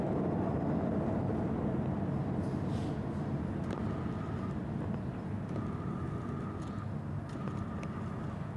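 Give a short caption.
Low, steady rumble of R68 subway trains echoing through an underground station, slowly easing off.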